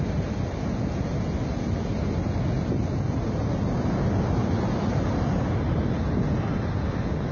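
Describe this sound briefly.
Surf breaking on the beach with wind on the microphone.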